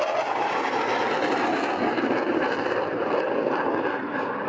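Loud jet noise from a Panavia Tornado GR4's twin RB199 afterburning turbofans as it passes and pulls up with reheat lit. The noise sets in suddenly and eases slightly near the end.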